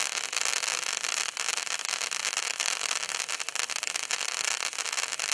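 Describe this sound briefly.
Bright Star Ice Fountains (BS5601) stick fountain firework burning: a steady hiss of spraying sparks laced with a dense fine crackle, starting suddenly.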